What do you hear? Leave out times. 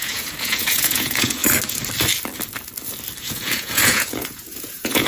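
Crinkling and rustling of packaging being handled, in irregular bursts with a few sharp short crackles.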